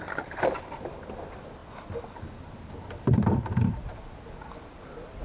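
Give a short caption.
Irregular knocks and rattles of fishing tackle being handled in a small boat.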